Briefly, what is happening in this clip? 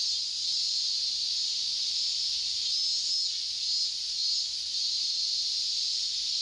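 Loud, steady cicada chorus with an unbroken sizzling hiss.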